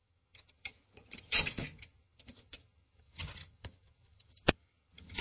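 Metal drawers of a Craftsman tool box sliding on their runners, with the tools inside rattling, and a sharp metal clack about four and a half seconds in as a drawer hits its stop.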